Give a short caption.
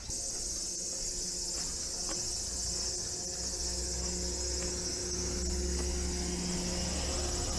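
Steady high-pitched insect chorus.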